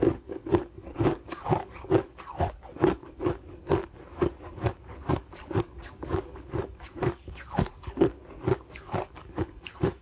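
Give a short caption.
Hard ice cubes coated in matcha green tea powder being bitten and chewed.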